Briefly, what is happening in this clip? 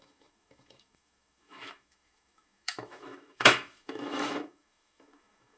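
Small metal parts of an old flip calendar being handled and fitted by hand: scattered light clicks and taps.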